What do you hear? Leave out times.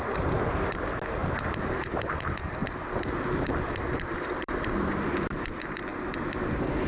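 Mountain bike ridden over rough trail, rattling steadily with many small knocks, with wind buffeting the microphone.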